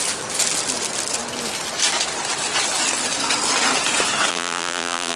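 Outdoor street-market ambience heard while walking: footsteps on paving stones over a steady background hum of the surroundings, with a single sharper knock about two seconds in.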